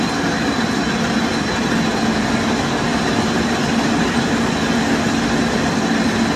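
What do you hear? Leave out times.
Jute mill machinery running steadily: a dense, even din with a low hum and a high whine held through it.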